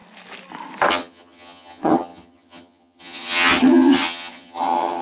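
Clear plastic wrapping crinkling as it is handled and pulled off a new clothes iron, in several separate bursts, the longest and loudest about three to four seconds in. A brief rising-and-falling tone sounds within that longest burst.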